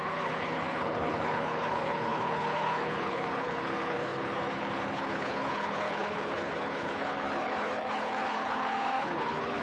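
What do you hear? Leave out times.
Matra V12 engine of a 1978 Ligier Formula 1 car heard onboard at racing speed.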